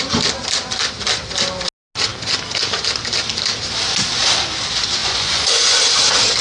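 Hundred-dollar bills being counted by hand, each bill flicked with a short papery snap, a few a second. The sound cuts out briefly about one and a half seconds in, and a louder steady hiss joins about five seconds in.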